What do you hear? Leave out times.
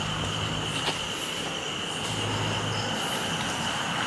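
Steady, high-pitched insect chorus, a continuous unbroken trill from the roadside forest vegetation.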